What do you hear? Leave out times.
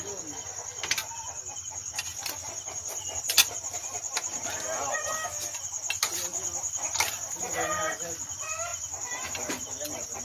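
Chickens clucking and calling on and off, with a few sharp clinks of a metal ladle stirring in a pan.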